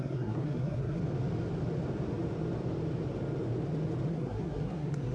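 Automatic car wash air dryer blowers running, a loud steady rush of air heard from inside the car.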